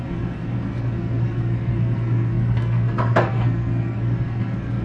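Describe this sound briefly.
Seasoning containers being taken down from a kitchen cabinet.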